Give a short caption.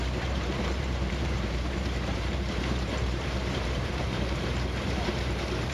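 Threshing machine running steadily: a continuous low mechanical drone under the rushing of threshed straw being blown out of its pipe.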